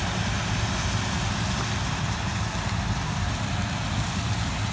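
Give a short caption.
Combine harvester's diesel engine running steadily while it cuts rice, heard as a continuous low drone.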